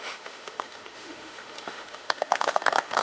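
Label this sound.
clapping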